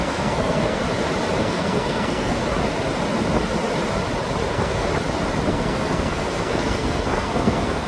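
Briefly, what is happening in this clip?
Heavy surf from a typhoon-driven swell breaking and washing over rocks.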